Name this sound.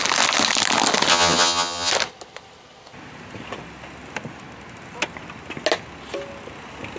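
plastic wrapper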